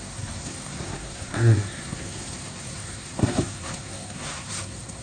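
Dubia cockroaches pattering and scrabbling on a plastic sieve tray as they are poured in a few at a time, with a few light knocks of the tray.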